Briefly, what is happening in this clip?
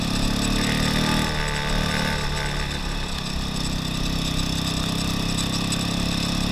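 Engine of a 2x2 all-wheel-drive off-road motorcycle running under way, its note rising and falling with the throttle and dipping briefly a few times.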